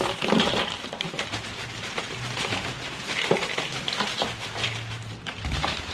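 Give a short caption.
Ice poured from a plastic bag into a plastic cooler, rattling and crackling in several surges as it lands.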